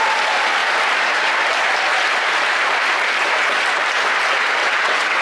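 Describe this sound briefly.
A congregation applauding: a steady, dense clatter of many hands clapping.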